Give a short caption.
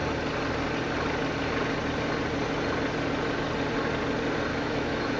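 Volkswagen Arteon idling in a workshop: a steady low engine hum.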